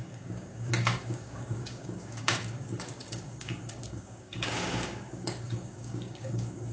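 Cooking oil poured in a thin stream into a nonstick frying pan, a faint trickle with a few light clicks.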